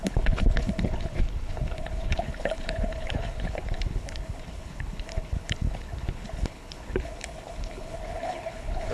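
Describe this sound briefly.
Underwater sound: water bubbling and gurgling with scattered sharp clicks and crackles over a steady hum.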